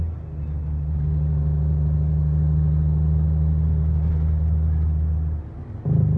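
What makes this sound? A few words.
truck engine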